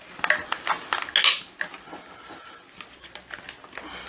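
Plastic clicks and knocks from the black plastic housing of a Miele Triflex HX1 Pro vacuum's motor unit being handled and pried apart by hand. There are a few sharp knocks in the first second and a half, the loudest about one and a half seconds in, then lighter scattered ticks.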